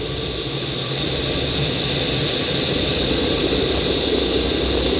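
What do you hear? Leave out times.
Air rushing over a glider's canopy during aerobatic manoeuvres, with no engine.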